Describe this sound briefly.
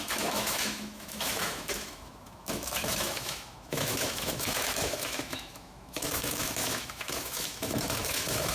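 Eurasian magpie trapped indoors, flapping and scrabbling against a window pane and frame: a rapid clatter of wings, claws and beak on the glass.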